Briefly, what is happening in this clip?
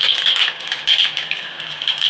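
Homemade cone log splitter.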